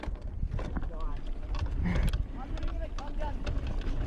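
Wind buffeting the action-camera microphone over the rumble of a 2019 Specialized Stumpjumper 29 alloy mountain bike's tyres on a dirt trail, with scattered sharp rattles and clacks from the bike jolting over bumps.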